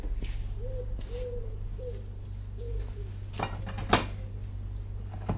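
A pigeon cooing in a run of short notes for the first three seconds or so, over a steady low hum. Then come sharp metal clanks, the loudest about four seconds in, as a steel bar is worked at the top of the gas-bottle sand battery's casing.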